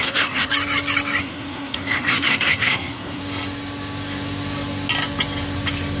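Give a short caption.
A sharpening stone rubbed quickly back and forth along the curved steel blade of a hand-forged foldable vegetable cutter, grinding its edge.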